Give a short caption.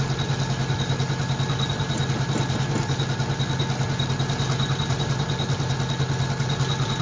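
Usha Janome MC450E computerised embroidery machine running steadily as it stitches a design, the needle going with a fast, even rhythm.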